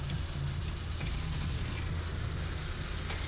Zhuifen St., Dadu Dist. - Traffic sound
Traffic sound, A small square outside the station
Dadu District, Taichung City, Taiwan